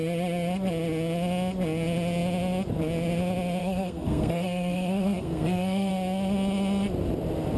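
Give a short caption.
Yamaha YZ125 single-cylinder two-stroke dirt bike engine under way, heard from the rider's helmet.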